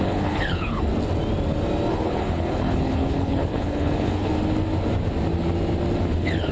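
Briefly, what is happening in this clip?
Cabin sound of a 1988 RUF CTR 'Yellow Bird' at racing speed: its twin-turbocharged engine runs loud under hard load, its pitch climbing in repeated runs and dropping back at each gear change and lift.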